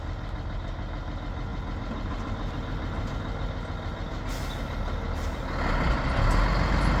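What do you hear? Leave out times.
Heavy diesel dump truck engine running at idle.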